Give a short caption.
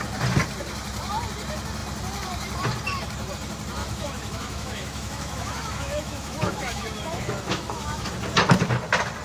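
Backhoe loader's diesel engine running steadily while its bucket bashes a burnt-out car body, with several loud crashes of crumpling metal at irregular intervals.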